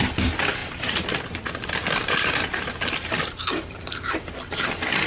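Packaging crinkling and rustling as it is handled, with two sharp knocks just after the start.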